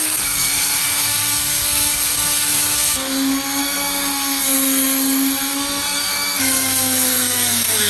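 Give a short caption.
Small electric power tool running with a steady whine and hiss, in several spliced clips.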